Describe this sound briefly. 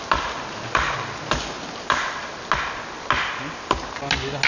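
Steady hammering.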